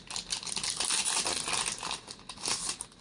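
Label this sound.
foil wrapper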